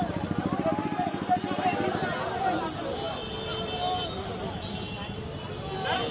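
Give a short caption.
Dense street crowd, many voices shouting and calling over each other, with a vehicle engine running underneath.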